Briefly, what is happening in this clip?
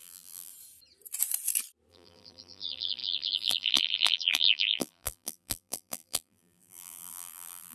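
A small trowel scraping and cutting through damp packed sand, with many sharp taps and clicks. Short, rapid, high chirping trills come in several times in the background.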